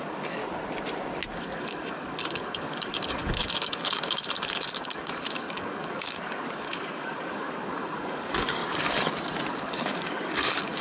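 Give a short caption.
Plastic instant-noodle and seasoning packets crinkling and crackling in the hands, in several louder bursts with scattered clicks between, over a steady rushing noise.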